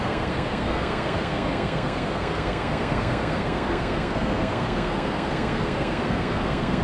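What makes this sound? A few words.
river water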